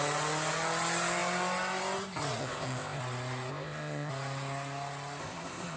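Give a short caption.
Two drag-racing vehicles, a pickup truck and a sedan, with engines held at a steady high idle on the starting line.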